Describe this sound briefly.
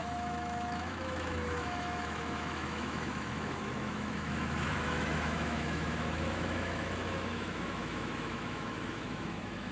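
Komatsu PC210 crawler excavator's diesel engine running under load, its hydraulic whine shifting in pitch as the arm digs, swings and dumps sand and stone into a small dump truck.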